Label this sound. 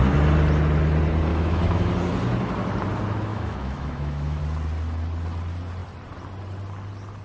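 minivan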